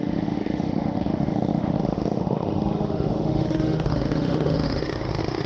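An engine running steadily under wind rushing on the microphone of a moving bicycle.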